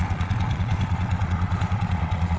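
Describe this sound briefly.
A small engine running steadily with a fast, even firing beat.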